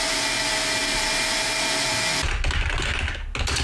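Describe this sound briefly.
A Makita cordless drill boring a hole through the side of a computer case. After a few faint handling clicks.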